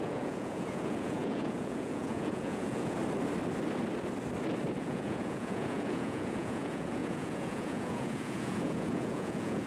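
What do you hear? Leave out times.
Steady wind rumbling on the microphone over the continuous wash of ocean surf breaking on the beach.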